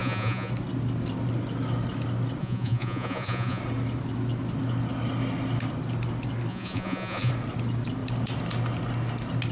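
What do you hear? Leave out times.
Small metallic clicks and scrapes of a hook pick and tension wrench working the pins of a Master Lock lockout-tagout padlock, coming irregularly, a few sharper than the rest, over a steady low hum.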